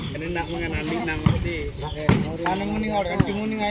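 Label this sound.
volleyball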